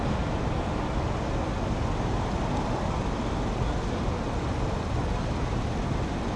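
Steady city traffic noise: a continuous rumble of road vehicles, with no bell chime standing out.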